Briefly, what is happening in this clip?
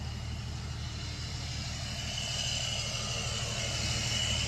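The 2005 Hino 268's 7.6-litre inline-six diesel idling steadily through a straight-piped exhaust.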